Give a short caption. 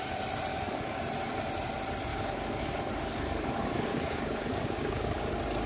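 Airbus H135 air ambulance helicopter on the ground with its turbines running.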